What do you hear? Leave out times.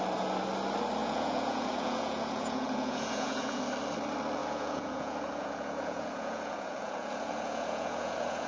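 Fendt 936 Vario tractor's six-cylinder diesel engine running steadily under load while pulling an eight-furrow reversible plough.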